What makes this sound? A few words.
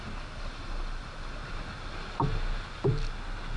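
kayak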